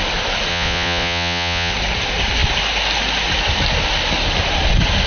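Steady splashing and hiss of a water fountain.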